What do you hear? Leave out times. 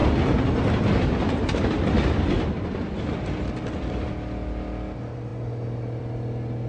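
A train rushing past.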